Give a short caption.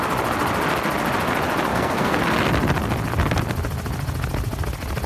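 Robinson R44 piston helicopter in flight, heard from on board: a steady rotor beat over the engine.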